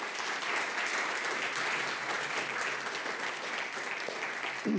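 Audience applauding: many hands clapping together in a steady, even spread that begins to thin out near the end.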